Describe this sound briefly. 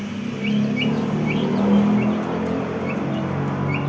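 Brahma chicks peeping.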